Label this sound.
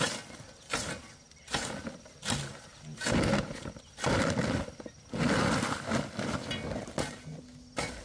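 hand tool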